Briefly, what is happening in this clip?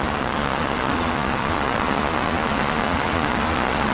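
Steady, even rumble of vehicle noise with a faint low hum running through it.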